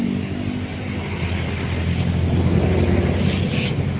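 Small motorcycle engine running as the bike is ridden, a steady low hum that gets louder about one and a half seconds in.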